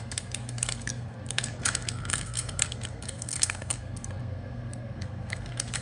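Foil trading-card booster pack wrapper being crinkled and worked at by hand, with scattered sharp crackles and tearing as the stubborn pack resists being opened.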